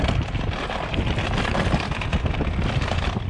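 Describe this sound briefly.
Mountain bike riding down a rooty, rocky dirt singletrack: a constant rumble of the tyres with frequent rattles and knocks from the bike over roots and rocks.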